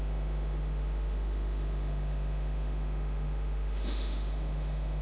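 Steady electrical mains hum from the microphone and sound-system chain: a low, even buzz with its overtones. A faint short hiss comes about three and a half seconds in.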